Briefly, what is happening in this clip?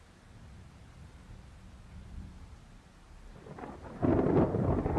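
Thunderstorm.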